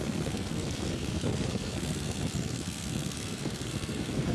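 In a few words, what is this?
aircraft engine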